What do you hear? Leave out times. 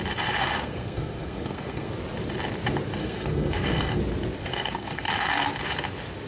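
Radio hissing and crackling with bursts of static set off by lightning.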